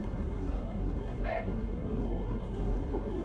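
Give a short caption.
DB Class 642 Desiro diesel multiple unit running along the line, heard from the driver's cab: a steady engine drone with rumbling wheel and rail noise.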